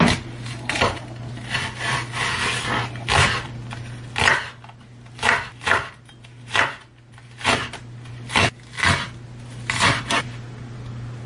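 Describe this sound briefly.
Chef's knife chopping scallions and onion on a wooden cutting board.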